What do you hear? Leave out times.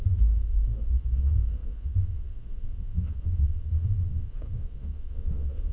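Underwater rumble of water rushing past an underwater camera's housing as it moves with the lures, with faint wavering tones above it.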